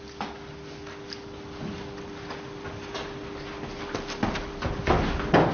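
Footsteps of a bowler running in on artificial turf in an indoor cricket net, a few quick footfalls growing louder near the end. A steady hum runs underneath.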